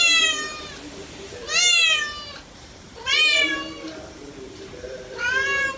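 A cat meowing four times, a drawn-out call every second and a half or so, each one rising and then falling in pitch.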